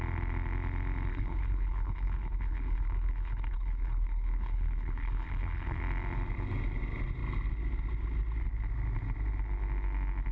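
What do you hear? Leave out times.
Harley-Davidson Wide Glide's V-twin engine running steadily at road speed, mixed with heavy wind rush on the bike-mounted camera's microphone.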